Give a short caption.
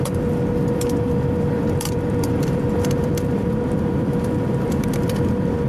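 Airbus A319 cabin noise in flight, heard from inside the cabin: a steady rush of engine and airflow noise with a constant hum held at one pitch. A few faint ticks and rattles come through it.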